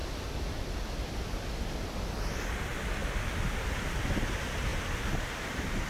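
Kalambo Falls in flood: a high waterfall with heavy, muddy water pouring over a cliff edge. It makes a steady, loud rush that turns brighter and hissier about two seconds in.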